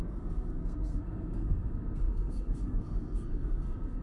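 Steady low rumble of a moving intercity train, heard from inside the carriage.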